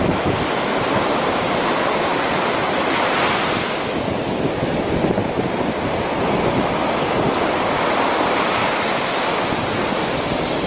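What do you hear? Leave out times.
Gulf surf washing up the beach, a steady rushing that swells now and then as waves come in, with wind on the microphone.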